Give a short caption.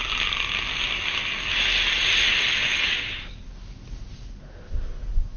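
Box-mod vape being drawn on: a couple of small clicks.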